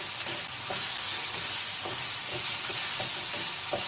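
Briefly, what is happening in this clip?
Diced turkey sizzling in oil in a wok, stirred with a wooden spatula that scrapes and clicks on the pan.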